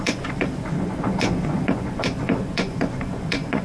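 About a dozen sharp clicks at uneven spacing, from buttons being pressed on a diesel heater's LCD control panel, over a low steady hum.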